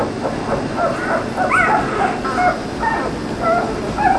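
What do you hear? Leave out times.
Border Collie puppies about a week and a half old squeaking and whimpering.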